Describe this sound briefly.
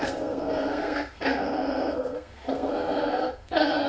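Belgian Shepherd puppies growling while play-fighting.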